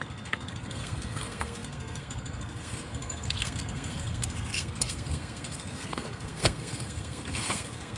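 Red wine poured from a bottle into a stainless steel sierra cup, then small clinks and taps as the bottle and metal cups are handled, with one sharp click about six and a half seconds in. A low steady rumble lies underneath.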